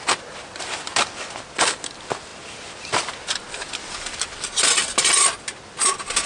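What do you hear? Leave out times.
Thin titanium panels of a Bushbox XL Titanium folding stove clicking and clinking as they are slid out of a fabric pouch and fitted together by hand.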